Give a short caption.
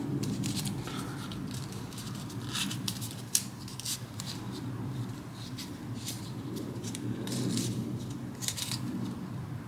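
Origami paper being handled and pulled into shape by hand: scattered light crinkles and short crisp paper clicks.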